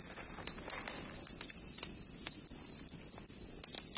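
Night insects, crickets, chirping steadily in a high pitch, with scattered sharp clicks and snaps throughout.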